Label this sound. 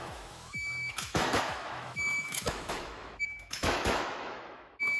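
pistol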